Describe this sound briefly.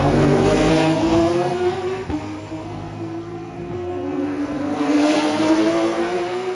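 Racing cars accelerating past, engine pitch climbing through gear changes. There are two loud passes.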